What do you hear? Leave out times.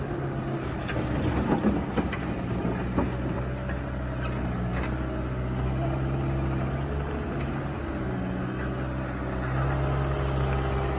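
Caterpillar 279C compact track loader's diesel engine running steadily, its pitch stepping up and down as the machine works.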